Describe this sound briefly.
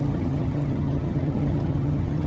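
Volvo B7TL double-decker bus on the move, heard inside from the upper deck: the Volvo D7C engine's cooling fans run with a steady droning tone, its pitch shifting a few times, over the engine's low rumble and road noise.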